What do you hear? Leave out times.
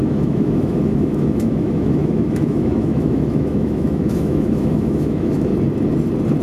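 Airbus A320 cabin noise during the climb: the engines and the airflow over the fuselage make a deep, even rumble heard inside the cabin, steady throughout with no change in pitch.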